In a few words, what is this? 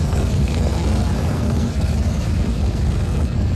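motorcycle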